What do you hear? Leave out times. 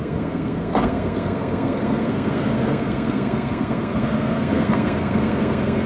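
Hitachi 75 mini excavator's diesel engine running steadily at high idle as the machine is tracked along, growing slightly louder.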